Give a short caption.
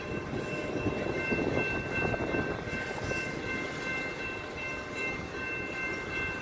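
Freight train of tank cars and covered hoppers rolling steadily past a grade crossing: a continuous rumble and clatter of wheels on rail, with steady high-pitched tones over it.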